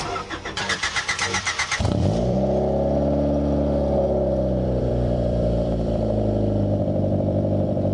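Honda Civic EG hatchback's four-cylinder engine cranking on the starter and catching about one and a half seconds in, with a brief flare of revs. It then settles into a steady idle through its aftermarket exhaust.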